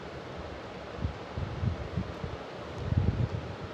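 Soft rustling and a few dull low bumps as hands handle cloth stretched in an embroidery hoop and draw needle and thread through it, over a steady faint hiss.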